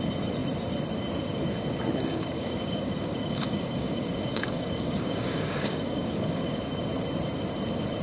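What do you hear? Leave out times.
Steady high-pitched drone of insects in the vegetation.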